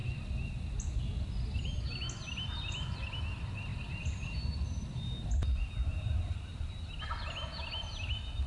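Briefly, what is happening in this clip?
Wild turkey gobbling.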